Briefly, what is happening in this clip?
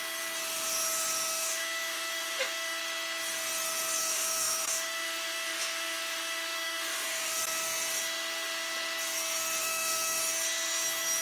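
A machine motor runs steadily with a constant hum.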